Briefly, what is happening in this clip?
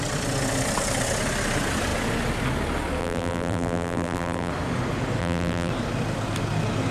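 Karosa B961 articulated city bus's diesel engine pulling away and accelerating, growing louder as the bus passes. After a cut, the engine is still running.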